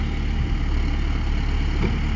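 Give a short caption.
Backhoe loader's diesel engine running steadily while its rear arm works the bucket in the water.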